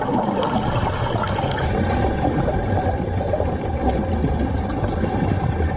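Underwater, a steady low engine drone from the boat overhead, mixed with the rush of air bubbling out of a diver's hookah air hose.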